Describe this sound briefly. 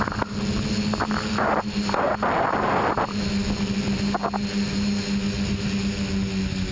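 Tricopter's brushless motors and propellers buzzing steadily in flight.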